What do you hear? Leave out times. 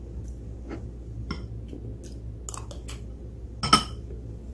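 Eating sounds: a metal spoon clicking against a dish and noisy open-mouthed chewing with lip smacking. They come in a few short sharp bursts.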